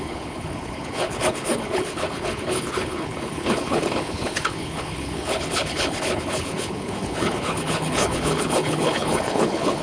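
Razor blade scraper scraping the stuck remains of a torn vacuum-motor gasket off a car wash vacuum's metal tank lid, in quick repeated strokes that start about half a second in.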